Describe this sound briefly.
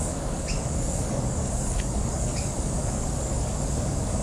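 Australian bush ambience.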